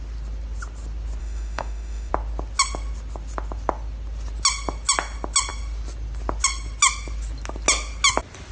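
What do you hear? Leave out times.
Dachshund chewing a plush squeaky toy.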